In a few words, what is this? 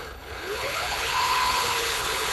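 chainsaw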